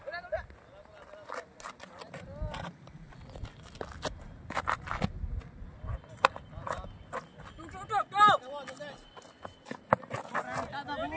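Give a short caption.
Players' raised voices calling out across an open cricket ground, with scattered sharp knocks.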